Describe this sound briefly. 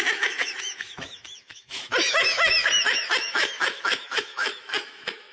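Laughter: a fast string of short, pulsed laughs.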